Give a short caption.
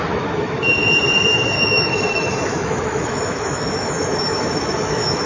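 Italo high-speed train moving slowly along the platform, its running gear squealing.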